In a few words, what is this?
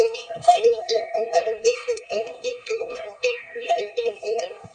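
animal bell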